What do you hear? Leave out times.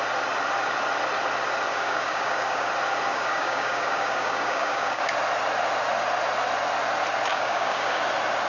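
Steady blowing hiss of a running fan, even and unchanging throughout.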